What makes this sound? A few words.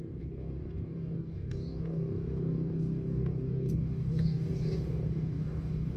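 engine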